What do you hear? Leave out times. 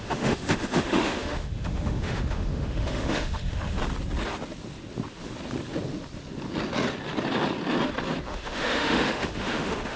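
Wind buffeting the microphone of a snowboarder's point-of-view camera while riding, with rough rushing and scraping that swells and fades as the board runs over the snow.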